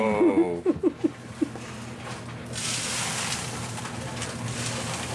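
Pay dirt sliding out of a plastic gold pan and being spread across a wire-mesh classifier screen: a gritty, sandy hiss that starts about three seconds in and lasts a couple of seconds. It follows a drawn-out "whoa" at the start.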